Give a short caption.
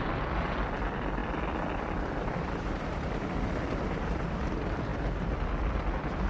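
Steady rushing roar of erupting lava fountains and flowing lava, with a deep rumble underneath.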